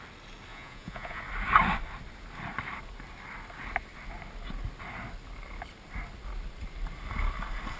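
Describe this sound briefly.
Skis sliding and carving on groomed snow: a swishing scrape that swells and fades with each turn, with a few sharp clicks.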